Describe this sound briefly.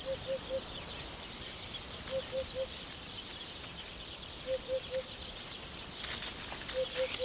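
Woodland ambience.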